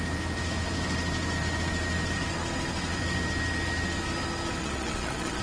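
Steady low aircraft rumble under a hiss, with a thin, high, unchanging tone running through it.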